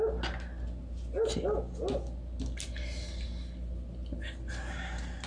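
A dog barking in the background: about four short, pitched yaps in the first two seconds or so. A faint rustle follows.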